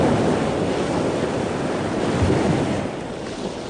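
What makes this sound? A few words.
ocean waves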